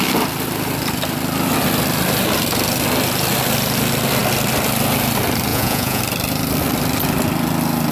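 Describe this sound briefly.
Eurosystem walk-behind flail mower running steadily while cutting grass: the engine's steady drone together with the noise of the flail rotor chopping vegetation.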